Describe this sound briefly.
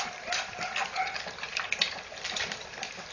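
A litter of four-week-old puppies lapping and slurping food from a shared bowl: a dense, continuous run of wet smacking clicks.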